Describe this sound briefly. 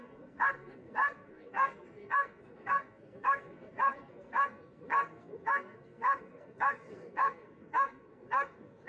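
Belgian Malinois barking steadily at the helper hidden in the blind, in the hold-and-bark of IPO protection work.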